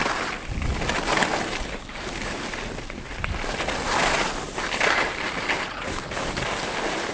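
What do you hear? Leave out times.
Skis carving and scraping over packed snow through a series of turns, the hiss swelling and fading with each turn, with wind on the microphone.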